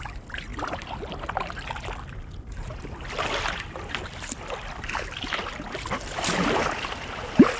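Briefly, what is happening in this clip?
Water splashing and sloshing around a sea kayak's hull in irregular bursts, as paddle strokes go in, over a steady low rumble of wind on the deck-mounted camera.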